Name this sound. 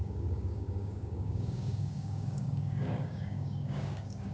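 spoon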